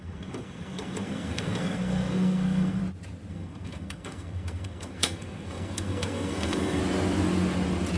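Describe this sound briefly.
Scattered clicks and knocks of hands and a screwdriver on the plastic and metal parts of a Canon imageRUNNER copier as its fixing (fuser) assembly is unplugged and taken out. Under them runs a steady low rumble.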